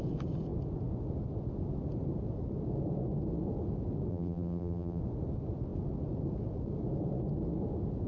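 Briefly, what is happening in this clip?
A looped recording of a 32 Hz low-frequency signal, pitch-shifted up two octaves so that it can be heard.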